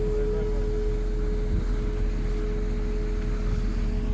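Church bell hanging from a crane, ringing on after being struck: one steady tone that slowly fades and dies away near the end, over a low background rumble.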